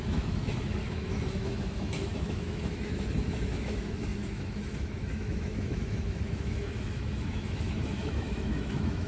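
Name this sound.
freight train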